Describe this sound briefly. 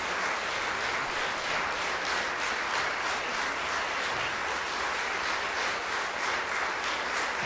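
A large audience applauding.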